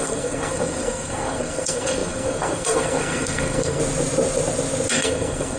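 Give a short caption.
Stainless-steel kitchen tongs clicking against a nonstick wok while lifting blanched yardlong beans out of hot water.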